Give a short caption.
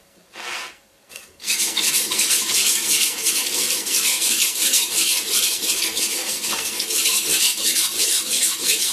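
A large steak knife's blade rubbed flat on a bench stone in fast back-and-forth rasping strokes, thinning the blade behind the edge.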